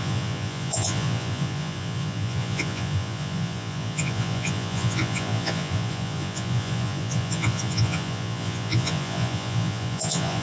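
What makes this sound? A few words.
computer mouse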